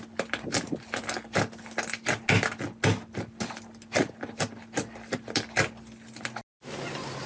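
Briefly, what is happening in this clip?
Hands squishing and stretching slime.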